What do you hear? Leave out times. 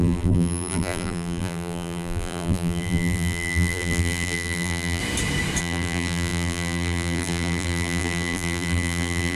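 Electric multiple-unit trains moving through a station: rumble with a steady high tone and a slowly rising motor whine.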